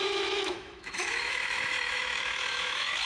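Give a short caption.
Electric thrusters of a Sibiu Nano underwater ROV spinning in open air on a bench test, a steady high whine.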